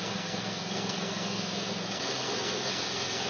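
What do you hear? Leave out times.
Petrol snowblower engine starting.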